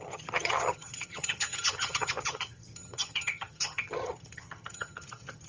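Pet parrot babbling gibberish: a rapid, jumbled run of short squawks, clicks and chatter, with a few brief pitched calls.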